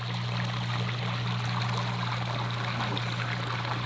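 Water running and splashing steadily into a pond from an inflow, with a steady low hum underneath.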